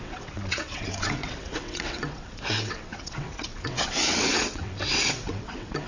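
Wet slurping of Buldak spicy fried noodles pulled up with chopsticks: a short slurp about two and a half seconds in, a long loud one a little past the middle and a shorter one right after, with small mouth and chopstick clicks between.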